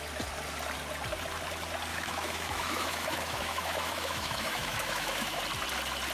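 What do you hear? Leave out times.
Small stream trickling and splashing over rocks.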